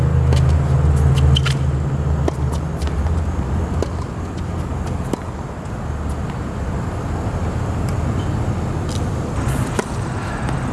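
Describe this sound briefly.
Tennis balls struck by rackets, sharp pops scattered through a serve and rally, over the loud low drone of a motor vehicle engine running nearby that swells and shifts in pitch.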